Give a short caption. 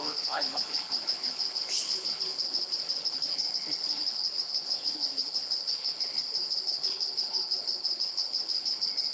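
Insect chorus: a steady, high, rapidly pulsing buzz, with a few faint clicks along the way.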